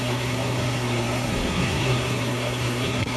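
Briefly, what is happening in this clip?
Steady low background hum of room noise.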